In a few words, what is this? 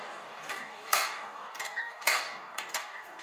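engine crane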